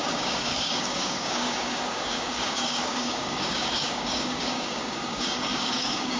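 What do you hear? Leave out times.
Freight train of tank wagons rolling past, wheels clattering over the rail joints.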